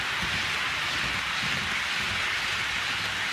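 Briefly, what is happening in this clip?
HO scale model freight train rolling along the track, a steady rushing hiss of the cars' wheels on the rails.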